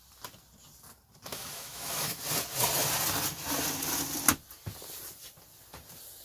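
Tambour roller shutter on a curved cabinet being slid shut, its slats rattling along the track for about three seconds and ending in a sharp click as it closes.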